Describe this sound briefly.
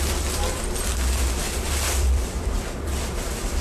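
Cloth garments rustling as they are handled, over a low rumble.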